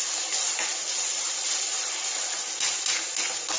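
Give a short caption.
Chopped onions and tomatoes sizzling in oil in a non-stick kadai while a spatula stirs them, scraping through the pan.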